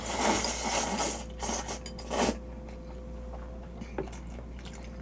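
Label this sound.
slurping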